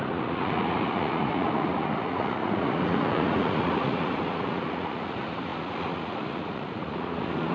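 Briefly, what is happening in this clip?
Sea waves breaking on a sandy beach and washing up the shore.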